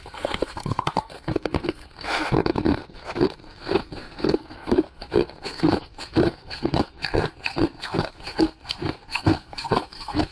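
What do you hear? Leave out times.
Close-up crunching of frozen ice being bitten and chewed.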